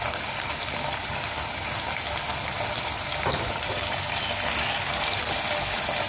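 Fish steaks sizzling as they shallow-fry in a little oil in a non-stick frying pan: a steady sizzle with small crackles. A faint knock a little past halfway as another steak is laid into the pan.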